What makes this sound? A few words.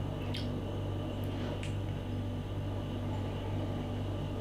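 room tone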